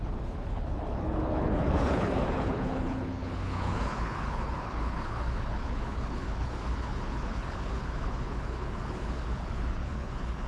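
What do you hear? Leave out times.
Road and traffic noise while driving on a city avenue: a steady rumble of engines and tyres.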